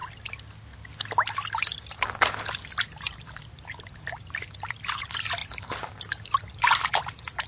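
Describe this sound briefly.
Water splashing and sloshing in a basin as hands rub and turn pieces of raw fish, washing them in uneven bursts of splashes and drips.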